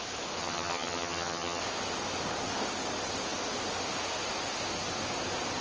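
Steady rushing noise of wind and rough sea, unchanging throughout, with a faint low hum underneath.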